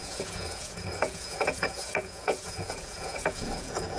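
Stone pestle grinding spices in a stone mortar: faint rubbing with irregular sharp taps of stone on stone, about a dozen in all.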